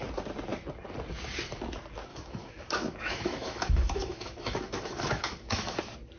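Handling noises from opening a cardboard box: scattered clicks, taps and rustling, with a dull thump about three and a half seconds in.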